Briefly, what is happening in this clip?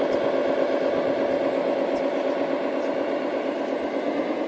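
Radio-controlled scale-model construction machines, an excavator and a MAN TGA 6x6 dump truck, running with a steady mechanical hum of several tones.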